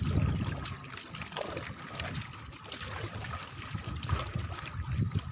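Seawater splashing and trickling along the hull of a small outrigger boat (bangka) as it moves through light chop, with a low rumble underneath.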